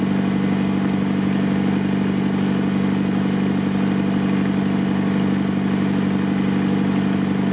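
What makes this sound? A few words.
engine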